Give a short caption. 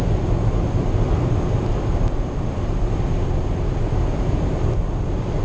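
Cabin noise of a 2019 Toyota RAV4 220H hybrid driving at motorway speed: a steady low rumble of road and drivetrain noise.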